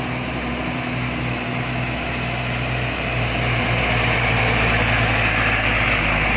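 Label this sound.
truck engine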